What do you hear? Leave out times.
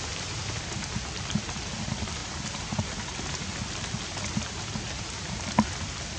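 Steady rain falling on leaves and ground, an even hiss with a few sharp ticks scattered through it.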